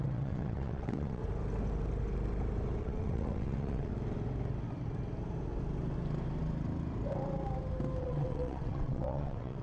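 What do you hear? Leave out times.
Motorcycle engine running at low riding speed, with wind rumble on the handlebar-mounted microphone.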